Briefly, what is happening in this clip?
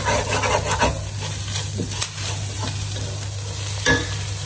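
Wooden spatula stirring onion and curry-leaf masala frying in a pot, with a soft sizzle and scraping over a steady low hum.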